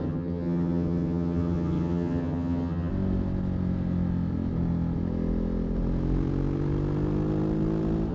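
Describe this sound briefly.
Ducati Hypermotard 939's L-twin engine heard from the rider's seat while riding. The engine note rises and falls over and over with throttle and gear changes.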